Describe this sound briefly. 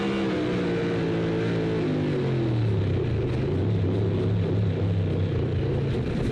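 On-board sound of a drag racing car's engine. It idles, revs up and holds high revs.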